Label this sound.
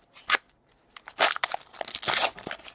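card pack wrapper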